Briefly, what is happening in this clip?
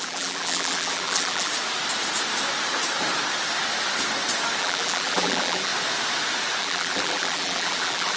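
Cranberry optical sorting line running: a steady mechanical hiss and rumble.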